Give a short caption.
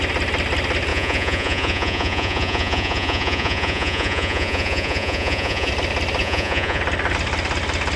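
Tractor engine running steadily at a constant speed, driving the mounted sprayer pump, with a low, even chugging drone.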